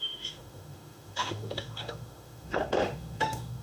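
Scattered light clicks and knocks from handling equipment on a workbench as a multimeter and its probes are put down and the TV is moved, the loudest knock about three seconds in, over a faint steady low hum.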